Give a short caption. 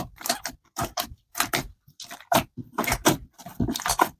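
Blue glue slime being kneaded and squeezed by hand: a dense, irregular stream of wet squishing clicks and pops.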